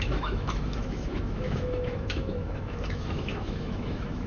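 Close-miked eating sounds of people eating with their hands: wet smacks and chewing, with scattered sharp clicks.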